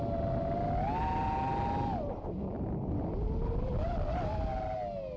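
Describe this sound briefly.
FPV quadcopter's brushless motors whining, heard through the onboard camera's microphone.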